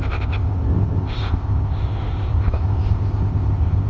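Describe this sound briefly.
Motorcycle engine running steadily while riding, a constant low drone, with several short gusts of wind rushing over the microphone.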